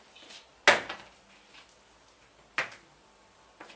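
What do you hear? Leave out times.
A handful of separate knocks and thumps from a person moving about a room.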